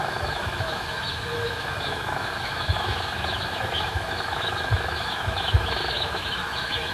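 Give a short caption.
Outdoor field ambience.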